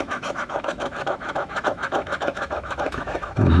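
Scratch-off lottery ticket being scraped with a metal edge: rapid back-and-forth strokes rasping through the latex coating, several a second.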